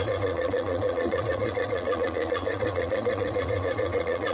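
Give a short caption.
Holbrook C8 metal lathe running steadily under power while a carbide tool takes a light cut of about ten thou on a metal bar.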